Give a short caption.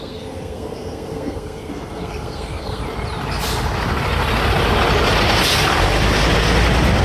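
A truck passes on the road.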